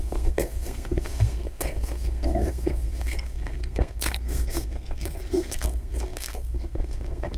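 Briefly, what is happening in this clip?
Close-miked chewing of a mouthful of Chicago-style hot dog, a steady run of small wet clicks and crackles from the mouth.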